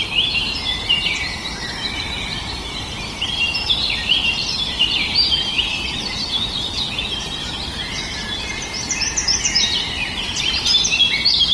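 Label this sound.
birds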